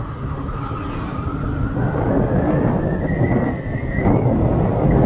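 Engine and road noise of a moving vehicle, a steady rumble, with a thin whine that rises in pitch over the first three seconds or so and then holds.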